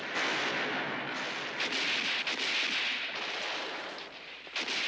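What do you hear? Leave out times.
Heavy battle gunfire.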